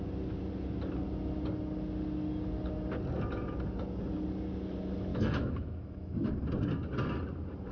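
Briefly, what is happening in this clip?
Tigercat forestry machine's diesel engine and hydraulics running steadily.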